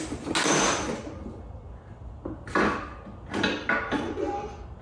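Clunks and knocks of a Sur-Ron electric dirt bike's rear wheel and swing arm being worked loose and pulled off the frame, a handful of separate knocks with the loudest about a second in.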